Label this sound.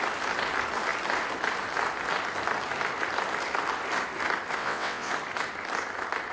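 applause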